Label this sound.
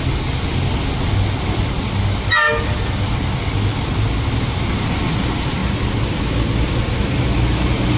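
truck engine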